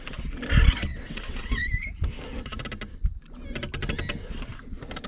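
Baitcasting fishing reel ticking in quick runs of clicks while a hooked barramundi is being fought. There is a thump about a second in, and a bird chirps once about two seconds in.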